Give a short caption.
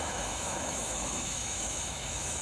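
Oxy-fuel cutting torch (an oxyMG2 torch) hissing steadily as it cuts a window through a rusted steel exhaust pipe, throwing sparks. The hiss grows and eases in strength a few times.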